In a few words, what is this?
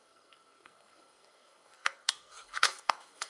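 stapler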